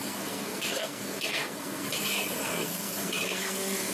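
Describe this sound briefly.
Food sizzling in a hot wok over a gas burner.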